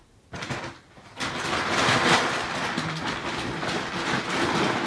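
Packaging being handled and unwrapped by hand: a couple of sharp clicks, then a steady rustling and scraping that sets in under a second in.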